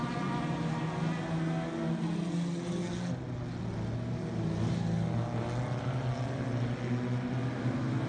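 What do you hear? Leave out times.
Several sport compact race cars running together, their engines overlapping and rising and falling in pitch as the drivers get on and off the throttle through the turns.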